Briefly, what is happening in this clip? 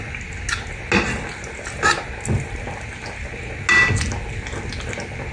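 Metal spoon clinking and scraping against cooking pots while stirring.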